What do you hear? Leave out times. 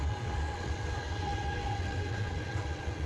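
Norwegian Type 73 electric multiple unit passing close.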